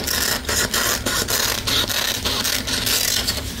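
Paper scissors cutting along a line on a printed paper pattern: a faint, irregular run of snips with paper rustle, about three cuts a second.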